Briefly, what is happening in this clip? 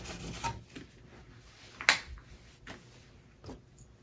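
Paper napkin rubbing over the CPU's metal heat spreader, wiping off old thermal paste.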